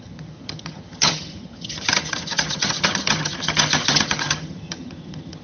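Rapid, irregular clicking and rustling from hands working a thin headset cable close to the microphone, with one sharp click about a second in.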